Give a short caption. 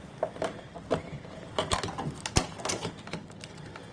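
Irregular sharp plastic clicks and taps from a Toshiba laptop keyboard being prised up out of its retaining clips with a small pry tool.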